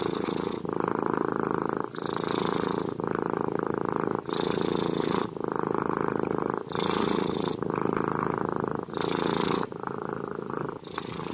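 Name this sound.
cat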